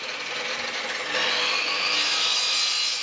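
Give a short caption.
Bamboo being worked by hand for basket making.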